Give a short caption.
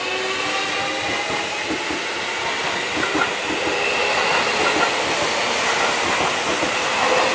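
Seibu 40000-series electric train (set 40152F) pulling out and accelerating. Its traction motors give a whine of several tones rising in pitch, joined by wheel clatter over the rail joints that builds as it picks up speed.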